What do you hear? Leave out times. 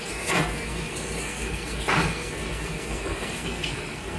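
Water in a bathroom sink basin and drain.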